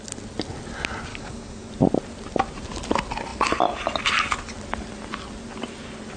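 A man's mouth chewing and smacking: scattered, irregular wet clicks and smacks.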